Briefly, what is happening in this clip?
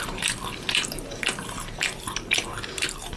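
Wet chewing and mouth smacking of a person eating oily mutton curry by hand, close to the microphone, with many short sharp smacks and clicks and a couple of louder ones.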